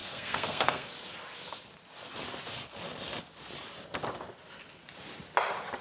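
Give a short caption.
Cloth wiping a chalkboard clean in repeated swishing strokes.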